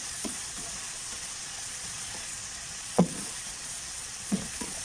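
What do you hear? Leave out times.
Chopped onion sizzling in hot oil in a nonstick frying pan while a slotted plastic spatula stirs it, scraping and tapping against the pan now and then.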